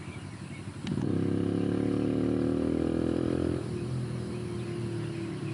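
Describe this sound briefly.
Rubber-tyred automated metro train pulling away and running along an elevated guideway.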